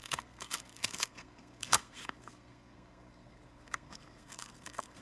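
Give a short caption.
A paper mystery-pack envelope being slit open with a knife and handled: irregular scratching, crinkling and tearing of paper in two spells.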